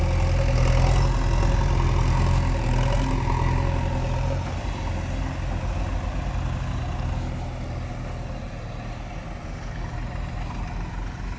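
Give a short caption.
JCB 3DX backhoe loader's diesel engine running while it works its front loader bucket.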